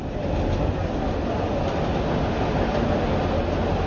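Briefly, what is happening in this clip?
Articulated bus running at speed on a concrete guided busway, heard from inside the cabin at the front: a steady low engine drone with tyre rumble over the track.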